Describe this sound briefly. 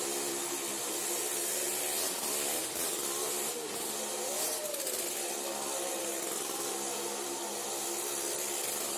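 Motorcycle engine running hard as it rides around the wooden wall of a well of death, loud and continuous with its pitch wavering up and down as the revs rise and fall.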